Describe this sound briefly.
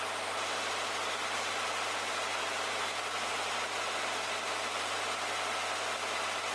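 Biogas-fuelled spark-ignition generator engine running steadily at constant speed, a continuous loud hum.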